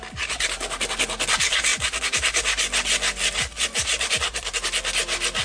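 80-grit sandpaper rubbed by hand over the rim of a plastic dog disc in quick back-and-forth strokes, taking off raised, bite-damaged edges. The scraping stops abruptly near the end.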